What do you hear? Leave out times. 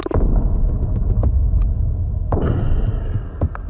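Underwater camera sound: a low, steady rumble of water moving around the housing, with scattered clicks and crackles.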